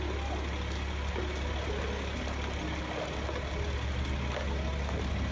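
A fire engine's engine running steadily at the scene, a low drone, with faint distant voices over it and a sharp knock about four and a half seconds in.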